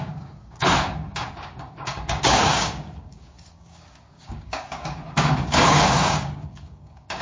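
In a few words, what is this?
power drill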